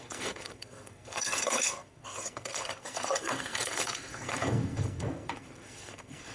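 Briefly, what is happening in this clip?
Small objects clinking, knocking and rustling as a hand rummages through a cardboard box of knick-knacks.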